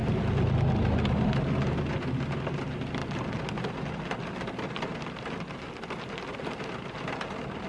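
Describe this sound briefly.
Steady rain pattering on a car's roof and windows, heard from inside the car.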